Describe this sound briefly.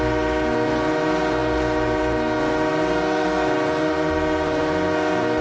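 Ice hockey goal horn: a loud multi-tone air horn sounding one long, unbroken blast.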